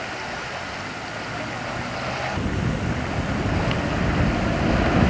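Wind buffeting the camcorder microphone, growing louder about two seconds in, with a distant speedboat's engine droning faintly underneath near the end.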